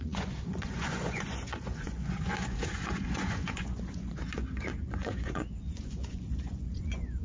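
Scattered sharp clicks and knocks of freshwater pearl mussel shells being handled and put into a plastic bucket, over a steady low rumble.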